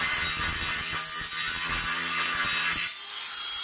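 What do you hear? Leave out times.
Makita DGA504Z cordless 125 mm angle grinder cutting through 3 mm cold-rolled steel plate with a cut-off disc, a loud, dense grinding screech.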